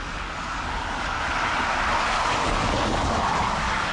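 A road vehicle driving past, its tyre and engine noise swelling to a peak about three seconds in and then fading.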